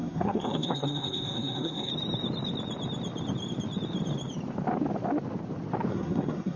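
Wind rushing over the microphone and road noise from a moving vehicle. About half a second in, a high, wavering tone starts and runs for about four seconds before stopping.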